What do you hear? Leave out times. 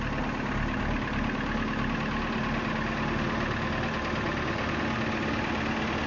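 JCB 508C telehandler's diesel engine running steadily as the machine drives slowly and turns.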